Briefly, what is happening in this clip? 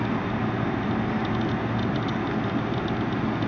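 Boeing 777's twin jet engines running as the airliner rolls along the runway, heard as a steady, even rumble with a hiss above it.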